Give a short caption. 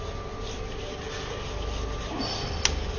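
Motorcycle drive chain being wiped with a cotton cloth while the rear wheel is turned backwards by hand: faint rubbing.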